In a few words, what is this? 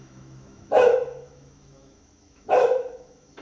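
dog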